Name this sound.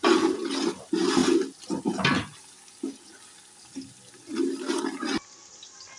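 frying food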